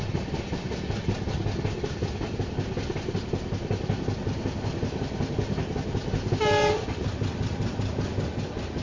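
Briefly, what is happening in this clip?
Passenger train running along the track, heard from the coach door: a steady rumble with the wheels clattering over the rails.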